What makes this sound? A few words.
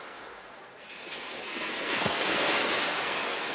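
noise wash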